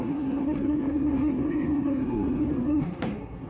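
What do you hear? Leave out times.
LG microwave oven running with a replacement magnetron fitted, giving a steady electrical hum; the repair is working.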